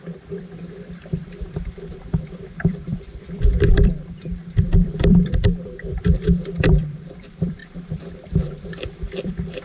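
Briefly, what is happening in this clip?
Sound picked up underwater by a submerged camera: irregular sharp clicks and knocks, some in quick clusters, over a steady low hum.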